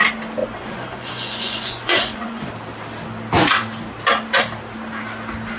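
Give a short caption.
Metal tools and engine parts clinking and knocking against each other in short, irregular clusters of sharp clanks.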